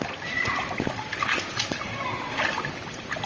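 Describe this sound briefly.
Shallow muddy water sloshing and splashing as bare hands grope through mud and water for fish, with scattered small splashes and wet clicks.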